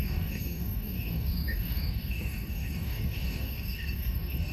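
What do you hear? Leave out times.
Union Pacific freight train of covered hopper cars and boxcars rolling past, a steady low rumble with on-and-off high-pitched wheel squealing.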